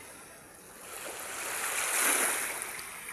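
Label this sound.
water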